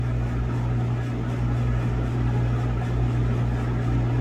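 Steady low hum with a faint even hiss underneath: the room's background noise, with nothing else happening.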